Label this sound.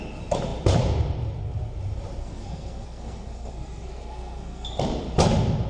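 dodgeball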